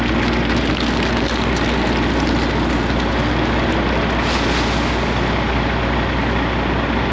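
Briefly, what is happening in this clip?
A vehicle running steadily: a constant rushing noise with a faint low hum, broken by scattered sharp clicks and knocks.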